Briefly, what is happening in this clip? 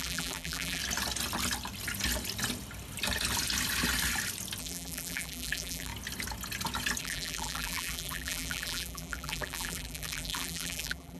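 Tap water running into a stainless steel sink while raw chicken thigh is rinsed and rubbed by hand.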